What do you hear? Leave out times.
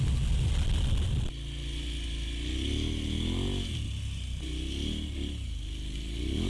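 Adventure motorcycle engine revving up and down as it is ridden, picked up on the rider's helmet camera.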